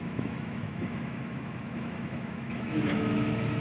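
A ship's deck crane machinery running with a steady low drone during cargo handling, growing louder for a moment about three seconds in.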